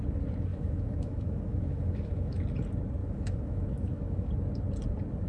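Steady low hum of a car idling, heard from inside the cabin, with a few faint light ticks.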